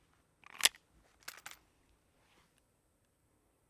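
Mechanical clicks from a semi-automatic pistol being reloaded: a sharp click about a second in as a magazine is seated in the grip, then a softer double click half a second later, then quiet.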